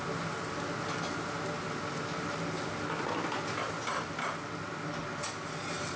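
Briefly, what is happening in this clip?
A metal spatula scraping and tapping on a hot dosa griddle (tawa) as batter and masala fry, with sizzling and a steady machine hum underneath.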